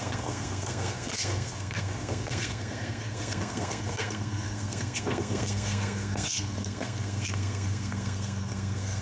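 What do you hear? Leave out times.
Coat fabric being handled and shifted, rustling, with scattered light clicks as plastic sewing clips are opened and moved along the seam edge. A low steady hum runs underneath.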